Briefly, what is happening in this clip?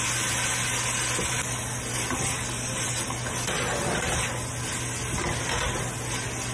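Bell peppers and carrots sizzling in hot oil in a stainless steel pot.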